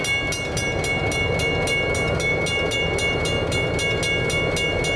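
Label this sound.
crossing bell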